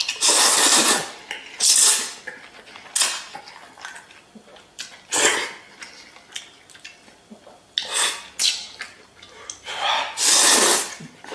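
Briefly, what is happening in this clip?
A man slurping stir-fried noodles in big mouthfuls.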